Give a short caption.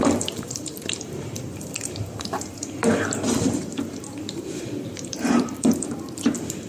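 A wooden spatula stirring thick paneer gravy in a nonstick kadai: irregular wet, squelching strokes scraping the pan, with a few sharper knocks among them.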